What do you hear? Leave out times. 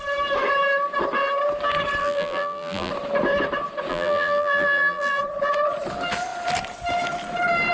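Mountain bike riding downhill through brush.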